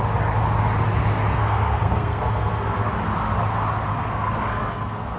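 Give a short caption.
A passing engine.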